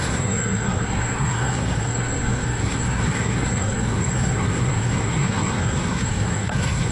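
Steady high-pitched insect drone, such as crickets or cicadas, over a low rumble, with one sharp click about six and a half seconds in.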